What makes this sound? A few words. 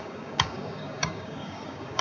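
computer mouse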